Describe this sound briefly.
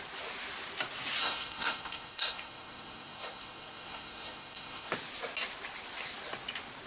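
Scattered light clicks and taps of a fine pointed tool and a paper card being handled on a cutting mat, about a dozen at irregular intervals, with faint paper rustling.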